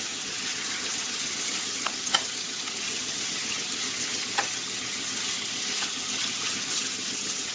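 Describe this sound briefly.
Sweet corn, cos lettuce and capers sizzling in a steel frying pan over a gas flame, with a wooden spoon clicking and scraping against the pan as it stirs.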